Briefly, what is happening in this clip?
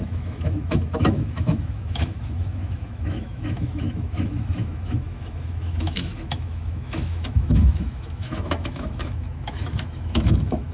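Scattered metal clinks and knocks as a steel camper tie-down bracket and its bolt and nut are handled and fitted against a pickup's bed rail, with a few sharper knocks, over a steady low hum.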